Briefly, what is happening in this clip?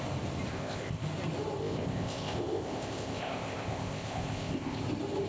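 CMD 540 automatic case-making machine running: a loud, continuous mechanical clatter with irregular clicks and knocks from its pneumatic suction-cup gantry placing boards.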